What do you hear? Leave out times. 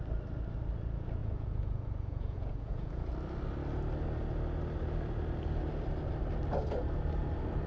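Motor scooter engine running steadily while riding, with wind and road noise, heard from the rider's helmet camera.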